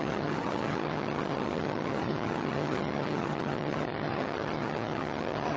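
Loud, steady rush of a large waterfall heard close up, from the foot of the falls in its spray.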